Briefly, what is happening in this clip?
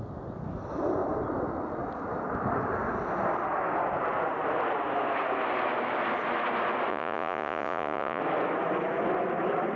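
A formation of Canadian Snowbirds CT-114 Tutor jets flying past, each with a single turbojet.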